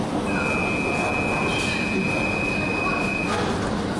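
CAF Boa metro train braking to a stop at a platform, its running noise joined by one steady high-pitched squeal about three seconds long that ends as the train halts.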